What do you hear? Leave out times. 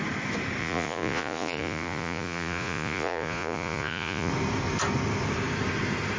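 Aire-Flo gas furnace running in heat mode with its burners lit, fired to thaw an iced-over air-conditioning coil: a steady mechanical hum.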